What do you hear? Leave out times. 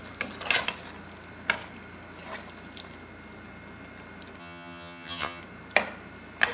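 A spoon clacking and scraping against a cooking pot as chicken pieces are stirred into thick tikka masala sauce.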